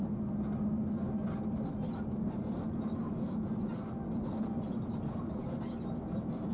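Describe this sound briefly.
Coach bus running at highway speed, heard inside the cabin: steady engine drone with a low hum and road noise.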